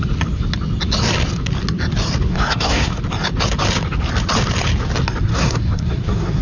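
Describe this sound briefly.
Knife scraping in clusters of quick repeated strokes against dry coconut husk tinder while lighting a fire, over the steady panting of a German shepherd.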